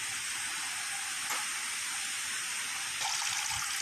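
Steady rush of flowing river water, with splashing and dripping from about three seconds in as a wet cast net is lifted out of the water.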